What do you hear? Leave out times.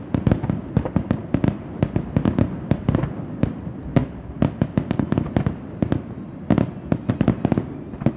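Aerial fireworks shells bursting in a rapid, continuous string of sharp bangs.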